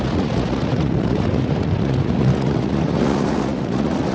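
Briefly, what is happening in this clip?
Steady wind noise on a helmet-mounted camera's microphone while riding a 1985 Honda CB650SC Nighthawk motorcycle, with the bike's road and engine noise underneath.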